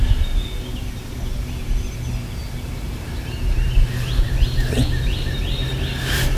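Low rumble of wind on the microphone over open water. About four seconds in, a bird calls a quick run of short, repeated chirps, roughly three a second, for about two seconds.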